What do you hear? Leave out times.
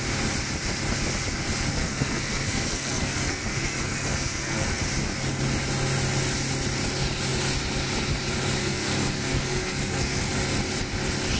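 A small boat's outboard motor running steadily at cruising speed over a constant rush of water and wind.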